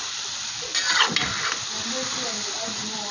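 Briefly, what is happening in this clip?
Small dough pieces deep-frying in hot oil with a steady sizzle, while a spatula stirs them around the metal pan, making about five louder stirring strokes.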